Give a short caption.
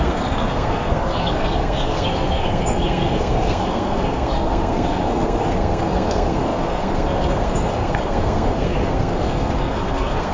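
Steady road and wind noise from a vehicle moving along an open road, with many short, high-pitched chirps scattered over it throughout.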